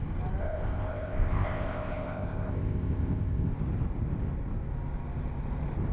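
BMW G310GS single-cylinder motorcycle riding slowly over cobblestones, its engine and the road noise making a steady low rumble. About half a second in, a steady higher tone sounds for about two seconds.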